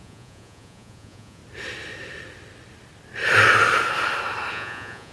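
A woman's breathing while she cries: a short breath about one and a half seconds in, then a louder, longer sighing breath that starts sharply and fades over nearly two seconds.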